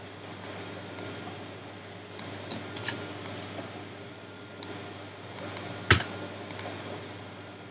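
Irregular clicks and taps of a computer keyboard and mouse, about fifteen in all, with one louder tap a little after five and a half seconds in, over a faint steady low hum.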